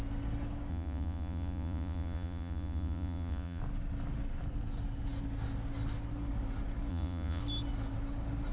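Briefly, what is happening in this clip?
Bobcat E42 mini excavator's diesel engine running steadily under work, heard from inside the cab as a loud, constant hum with a steady tone over it.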